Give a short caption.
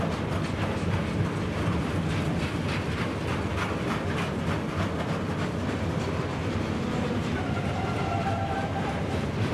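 Freight train of loaded steel-coil wagons rolling past, the wheels clicking in a fast steady clickety-clack over the rail joints, with a brief faint squeal now and then.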